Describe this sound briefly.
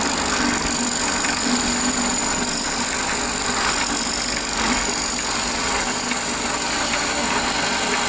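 Wood lathe running while a turning tool cuts into the spinning wooden bowl blank, a steady cutting hiss as the blank is trued round.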